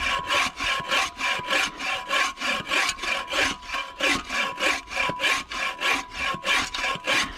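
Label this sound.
hand saw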